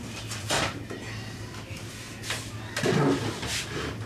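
Scattered knocks and rustles of a cardboard cake box and tableware being handled on a kitchen table, with a louder bump about three seconds in as the man gets up from the table. A steady low hum runs underneath.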